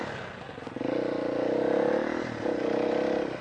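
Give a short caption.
Husqvarna FE250 four-stroke single-cylinder enduro motorcycle engine revving up and down under throttle while climbing a muddy trail, with short drops where the throttle is closed.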